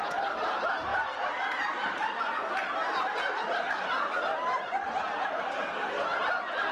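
Audience laughing steadily, many voices at once without a break.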